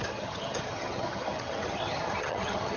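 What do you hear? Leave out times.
Irregular small clicks and taps of plastic and metal as a blender's rotary switch and its wire terminals are handled and pressed against the plastic motor housing.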